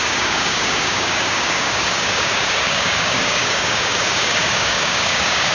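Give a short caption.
Steady, unbroken rush of water from a rocky mountain stream and waterfall.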